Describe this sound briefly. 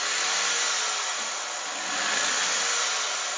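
Electric drill boring holes into a wooden plank.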